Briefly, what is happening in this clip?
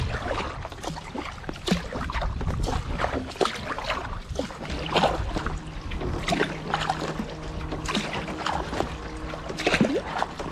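Wooden Greenland paddle dipping and splashing in irregular strokes as a plywood paddle board is paddled kayak-style, with water dripping and trickling between strokes.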